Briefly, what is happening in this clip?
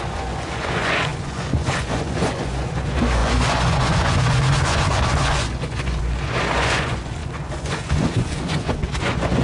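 Soapy sponges squeezed and rubbed by hand in a sink full of thick suds: wet squelching and foam crackling, with a few sharper squishes.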